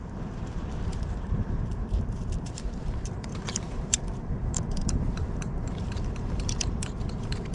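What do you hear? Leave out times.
Wind buffeting the microphone in a steady low rumble, with scattered light clicks and rattles of handled fishing gear.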